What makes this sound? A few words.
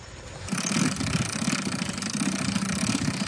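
motor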